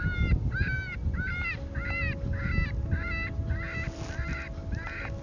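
A rapid run of about a dozen short, honking animal calls, roughly two a second, that stops shortly before the end.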